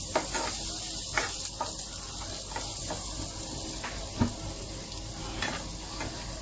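Chopped onion and garlic sizzling in oil in a frying pan, stirred with a wooden spoon that knocks and scrapes against the pan a few times, the loudest knock about four seconds in.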